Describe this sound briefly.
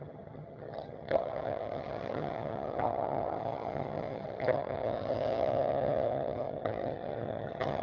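Pickup ice hockey: a steady scrape and hiss of skate blades on the ice, broken by sharp clacks of sticks and puck striking at irregular moments.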